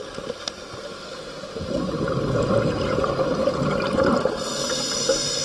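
Scuba regulator breathing heard underwater: a bubbly burble of exhaled air from about one and a half seconds in, then the hiss of an inhalation through the regulator near the end.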